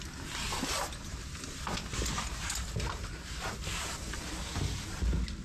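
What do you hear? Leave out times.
Caving gear rubbing and zipping in irregular short strokes, over a steady low rumble.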